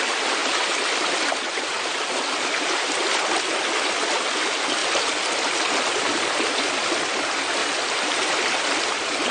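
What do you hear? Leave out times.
River water rushing steadily, an even unbroken sound of flowing water.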